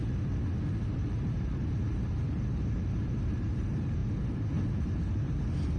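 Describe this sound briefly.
Steady cabin noise inside an Airbus A319 airliner during its descent to land: a constant low rumble of jet engines and airflow with a faint steady whine above it.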